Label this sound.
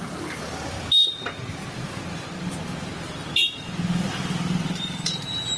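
street traffic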